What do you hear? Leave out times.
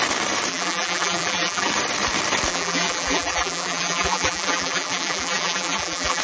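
Gasless flux-cored wire welding arc from a Weldinger MEW 180 miniSYN inverter welder, crackling steadily as a bead is run along steel plate.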